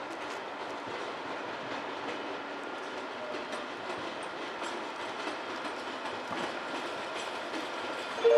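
TGV Réseau high-speed trainset passing along the station tracks: a steady rolling noise with wheel clicks over the rail joints. Near the end a set of ringing tones begins.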